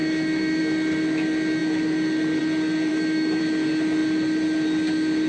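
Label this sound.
vacuum cleaner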